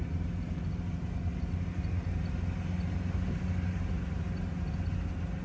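A vehicle engine running steadily, a low even drone.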